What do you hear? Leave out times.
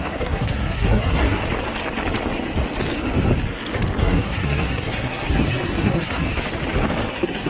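Mountain bike rolling down a rough dirt and rock singletrack: a steady rumbling rattle of tyres, frame and components over the stones, with a few sharp knocks from bigger hits.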